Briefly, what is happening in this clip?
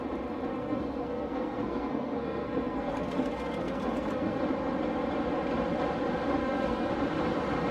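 JR Freight EH500 electric locomotive and its container wagons rumbling across a steel girder railway bridge, growing steadily louder as the train comes closer, with a steady drone of many pitches over the rumble.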